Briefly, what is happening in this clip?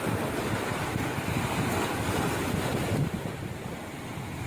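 Sea surf washing and breaking against shore rocks, with wind buffeting the microphone.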